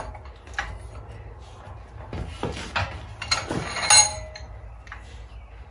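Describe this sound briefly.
Iron clanking and clinking as a forged screw shank is levered in a post vise with blacksmith's tongs to straighten it.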